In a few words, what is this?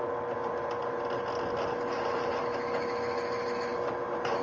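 table saw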